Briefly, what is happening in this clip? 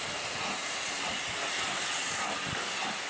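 Loud, steady hiss of escaping steam from an LSWR M7 0-4-4T steam tank engine, vented from the top of the boiler and from the cylinder drain cocks as it moves off slowly.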